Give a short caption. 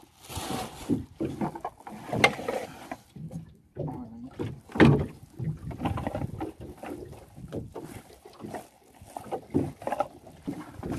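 Lumps of charcoal knocking together and a woven plastic sack rustling as charcoal is handled over a small grill.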